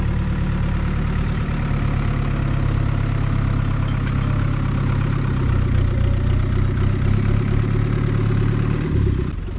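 Farm tractor with a front loader and rear-mounted boom sprayer running steadily as it drives off across a grass field. Its engine note drops away about nine and a half seconds in.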